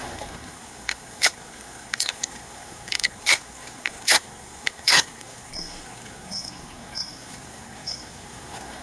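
A hand fire starter struck about a dozen times in quick, sharp strikes, throwing sparks onto a piece of homemade char cloth to test whether it will take an ember.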